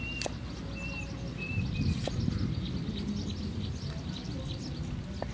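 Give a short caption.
Cleaver chopping water lily stems on a wooden chopping board.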